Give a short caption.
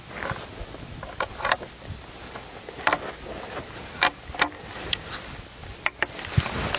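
A series of sharp metallic clicks and clacks from a Springfield Trapdoor Model 1884 rifle's breech being worked by hand for a reload: the thumb lever raising the trapdoor, the spent .45-70 case ejecting, a fresh cartridge going in, the door closing and the hammer being cocked.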